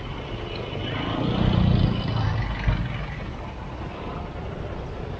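Vehicle noise: a steady low rumble that swells louder for about a second, a second in, with one sharp click shortly after.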